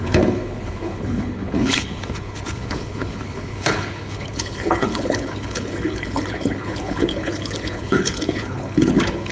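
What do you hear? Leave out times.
Cooling water glugging from an inverted plastic jug through a bottle-neck funnel into the reservoir of an S&A CW-6100 water chiller, in a regular run of low gurgles.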